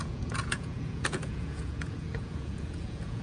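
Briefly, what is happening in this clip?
Scattered crinkles, taps and clicks of plastic snack packets, cups and containers being handled, over a steady low rumble.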